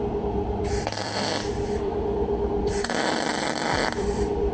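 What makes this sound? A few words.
welder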